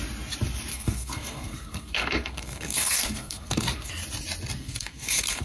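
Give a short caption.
Pokémon booster pack's foil wrapper being torn open by hand, with several short rips and crinkling as it is handled.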